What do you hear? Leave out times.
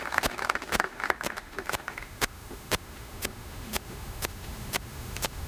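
Audience applauding outdoors.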